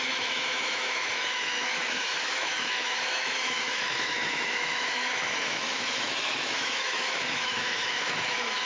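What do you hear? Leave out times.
Hamilton Beach electric hand mixer switched on and running steadily at a constant speed, its beaters whirring through thick cheesecake batter as an egg is beaten in.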